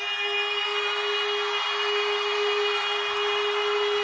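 Live concert audio: a single note held steadily without a break, over a thick, growing wash of crowd noise.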